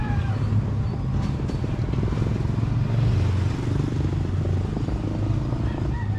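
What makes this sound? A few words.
rooster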